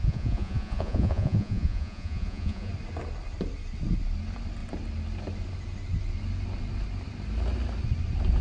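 Off-road 4x4 vehicle's engine running at low speed on a rough trail, a steady low rumble with scattered knocks and clunks.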